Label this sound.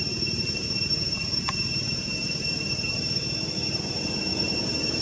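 insects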